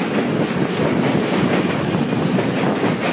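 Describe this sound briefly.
Freight train cars rolling past at close range: a steady rumble of steel wheels with clickety-clack over the rail joints.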